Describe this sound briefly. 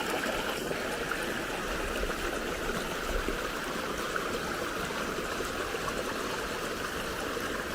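Small rocky creek running over stones: a steady rushing and trickling of water, with a low rumble now and then.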